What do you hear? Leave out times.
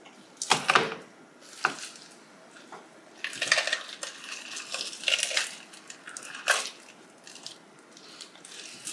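Kitchen knife scraping scales off a whole fish on a bamboo cutting board.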